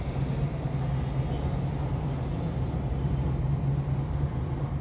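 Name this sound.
car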